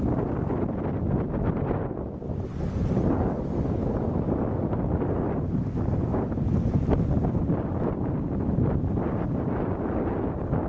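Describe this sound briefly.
Strong wind blowing across a camcorder's microphone: a loud, continuous rush of noise, heaviest in the low end, that swells and dips unevenly with the gusts.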